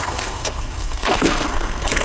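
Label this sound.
buoy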